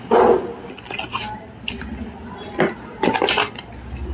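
Cardboard camera box being opened by hand: flaps folded back and paper leaflets handled, giving scattered scrapes and rustles, with a cluster of sharp clicks and taps about three seconds in.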